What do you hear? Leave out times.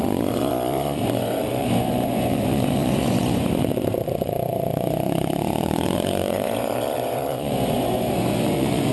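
KTM 525 supermoto's single-cylinder four-stroke engine under race riding, revving up and dropping back again and again as it accelerates out of corners and slows into them.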